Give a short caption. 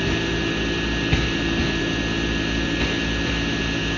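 Quadcopter drone's propellers and motors whirring steadily in flight.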